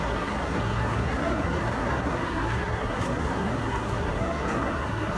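Scania R520's 520 bhp V8 diesel engine idling steadily, a low even rumble.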